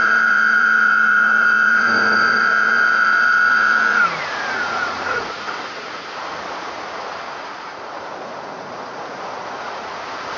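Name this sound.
model aircraft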